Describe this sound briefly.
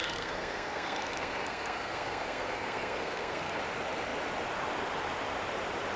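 Spinning reel cranked in spells with a thin whirring whine while a hooked fish is brought in, over a steady rush of river current and wind.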